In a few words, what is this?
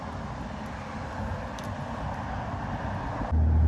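vehicle engine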